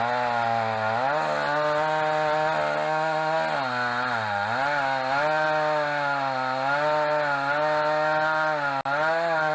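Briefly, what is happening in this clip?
Two-stroke chainsaw cutting into a wooden tree stump, its chain freshly sharpened. The engine runs at high revs throughout, its pitch dipping repeatedly as the chain bites into the wood and picking back up between cuts.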